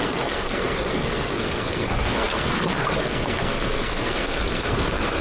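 Soft, steady outdoor ambience: an even hiss, with a couple of faint rustles near the middle.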